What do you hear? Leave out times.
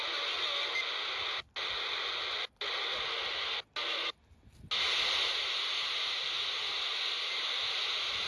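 Scanner receiver on 27.255 MHz AM giving a steady harsh hiss of radio-control data bursts.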